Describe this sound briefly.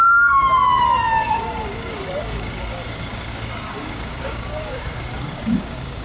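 Police SUV siren sounding a quick string of short rising whoops, about five in a row.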